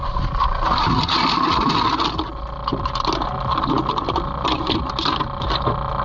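Bay scallop shells clattering as a mesh bag of them is emptied into a plastic bucket: a dense run of clicks for the first couple of seconds, then scattered clicks. A steady hum runs underneath.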